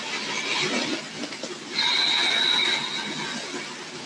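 A person breathing slowly through the nose, faint: a soft breath in the first second, then a louder, longer breath starting about two seconds in that carries a thin whistling tone and fades out.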